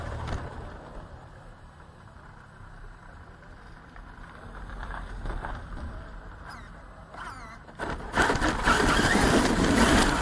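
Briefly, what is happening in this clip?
Traxxas X-Maxx RC monster truck on 8S, heard from a camera mounted on its body: the brushless motor and drivetrain whine rises and falls in pitch over tyre and road noise.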